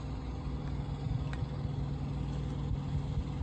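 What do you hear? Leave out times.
A vehicle engine running with a steady low hum.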